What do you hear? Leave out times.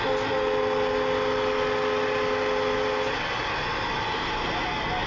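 Diesel-electric locomotive heard from inside the cab at speed: steady rail running noise.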